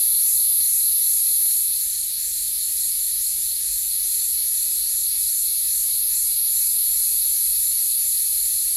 Beitou, Taipei - Cicadas
Cicadas, Frogs calling, Sony PCM D50 + Soundman OKM II
北投區, 台北市 (Taipei City), 中華民國, 22 June 2012